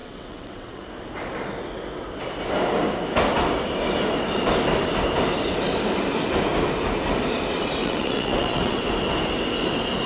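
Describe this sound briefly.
A passenger train running close by on the rails.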